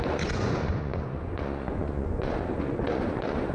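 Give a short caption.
Fireworks display: aerial shells bursting overhead one after another.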